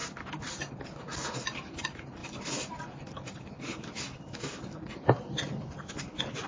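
Close-up eating sounds: chopsticks clicking against porcelain plates while noodles are slurped and chewed, with one sharp knock of chopsticks on a plate about four and a half seconds in.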